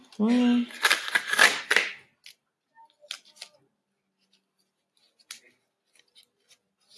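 Two brief rising tones at the start, then a loud rasp of adhesive tape pulled off the roll for about a second. After that, light crinkles and clicks of tape and plastic drinking straws being handled and pressed together.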